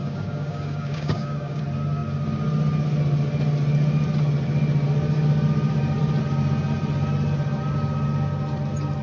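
New Holland T7.235 tractor's diesel engine running steadily under load, pulling a five-furrow Lemken plough through hard ground. The engine hum swells toward the middle and eases off near the end.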